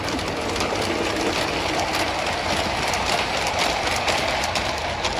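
Bachmann G-scale Diesel model locomotive and its tank wagons rolling past on garden railway track: a steady rumble of wheels with many light clicks. It grows louder as the wagons pass close, about three and a half seconds in, then eases off.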